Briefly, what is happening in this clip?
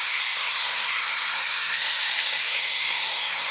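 Eurofighter Typhoon's twin Eurojet EJ200 turbofans running at taxi power as the jet taxis close past.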